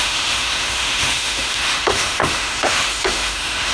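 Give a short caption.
Chicken breast steak and onions sizzling in a frying pan: a steady hiss.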